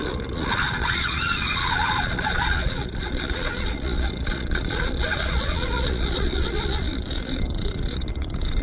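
Spinning reel being cranked under the load of a hooked sturgeon, with rumbling handling noise on the rod. A steady high-pitched chorus, typical of frogs, runs behind it throughout.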